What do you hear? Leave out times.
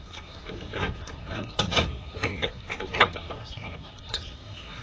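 Metal clicks and clanks of a Roadmaster Nighthawk tow bar being unhooked from a Jeep Wrangler's base plate: pins and spring clips pulled and the steel tow bar arms knocking. The clanks come irregularly.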